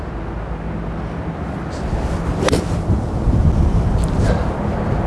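A golf ball struck with a seven-iron: one sharp, crisp click of the clubface hitting the ball about halfway through.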